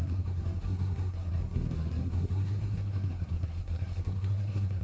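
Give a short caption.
A 1960 Chrysler 300F's 413 cubic-inch wedge V8, fed by two four-barrel carburettors on a cross-ram intake, idling steadily, heard at the tailpipes.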